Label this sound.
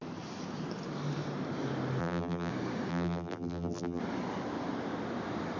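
motorcycle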